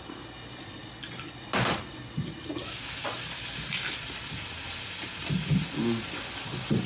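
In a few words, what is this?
taco shell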